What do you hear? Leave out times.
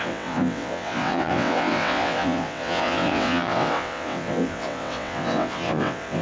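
Canoe paddles dipping and pulling through calm water.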